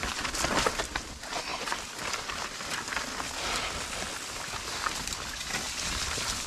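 Mountain bike riding down a dirt trail: tyres rolling and crackling over dirt and roots, the bike rattling with many irregular small clicks and knocks, over a low wind rumble on the action camera's microphone.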